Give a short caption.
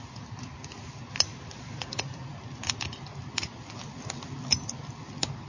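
Sharp, irregular metallic clicks and a few brief scrapes from hand work on an alternator rotor's broken field-coil wire, with metal claw-pole parts and a small tool knocking together as the wire is handled.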